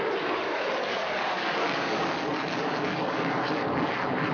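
Polish Air Force F-16 Jastrząb's Pratt & Whitney F100 turbofan jet passing overhead in a fly-by: a loud, sustained jet rush with a whine that falls in pitch as it goes by.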